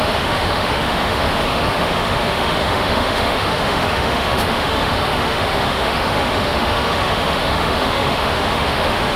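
Steady flight-deck noise of a Boeing 737-800 in flight: an even rush of air with engine and air-conditioning noise, unchanging throughout.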